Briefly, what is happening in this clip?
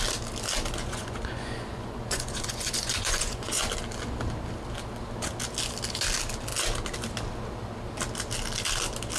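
Trading card packs being torn open and their wrappers crinkled and handled.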